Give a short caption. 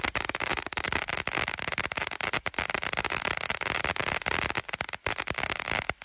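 Phantom Fireworks Funky Monkey ground fountain burning: a steady spraying hiss with dense crackling.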